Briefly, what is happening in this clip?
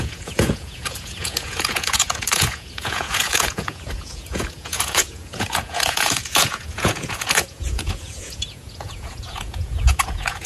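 Irregular sharp snaps and short crackling, tearing sounds, as of leaves and stalks being torn and broken by hand, with pauses between.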